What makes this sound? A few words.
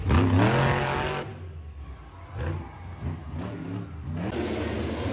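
monster truck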